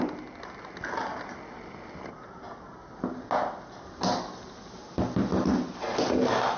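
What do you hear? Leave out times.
Hand tools being handled on a workbench: a string of knocks and clatters as pliers and an analog multimeter are picked up and set down.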